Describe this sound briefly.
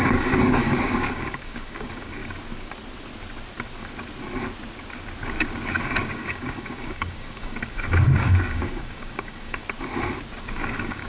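African penguins braying: several harsh, drawn-out donkey-like calls.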